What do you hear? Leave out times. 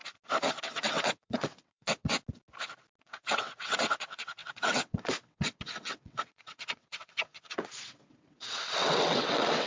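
An 18K gold medium fountain pen nib (Cross Townsend) scratching faintly across notepad paper as words are written, in short irregular strokes.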